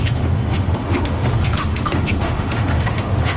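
Close-miked eating sounds: a dense, irregular run of small wet clicks and smacks from chewing, with chopsticks working at food in a ceramic bowl, over a steady low hum.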